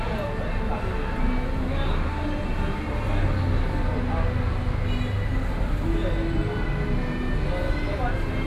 Lu Xun Park, Hongkou District - Noisy sound Recreation Area
Sitting in the square outside cafe, Loud sound inside the park play area, Binaural recording, Zoom H6+ Soundman OKM II
23 November 2013, 12:41